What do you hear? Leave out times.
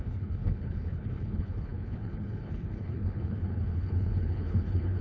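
Diesel locomotive hauling a Mugunghwa-ho passenger train pulling into a station platform.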